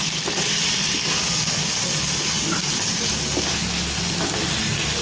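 Chicken pieces and green masala paste sizzling in a frying pan while a wooden spatula stirs them, with light scrapes and taps against the pan.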